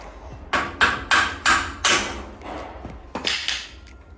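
Hand tools knocking on steel parts while a steering box is fitted to a chassis: five sharp knocks in quick succession, then two more about a second later.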